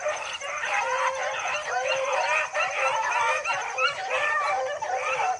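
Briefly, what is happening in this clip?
A pack of beagles baying in chorus, many voices overlapping.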